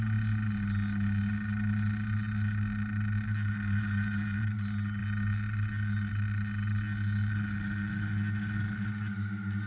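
Tricopter's motors and propellers running steadily in flight, heard up close from a camera mounted on the frame: a loud, even drone with a strong low hum and a higher whine.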